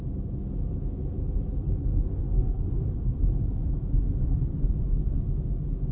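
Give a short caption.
Car driving slowly at town speed, heard from inside the cabin.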